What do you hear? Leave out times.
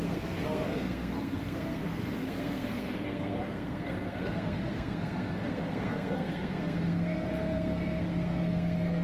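Fire brigade turntable ladder truck running in a busy street.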